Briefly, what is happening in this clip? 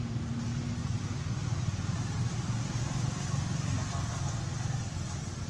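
A steady low rumble.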